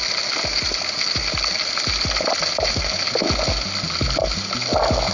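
Underwater sound picked up by an action camera in its housing: a faint steady hiss with a thin high hum, and irregular soft knocks and low thumps that start about a second in and come more often and louder toward the end as the diver swims.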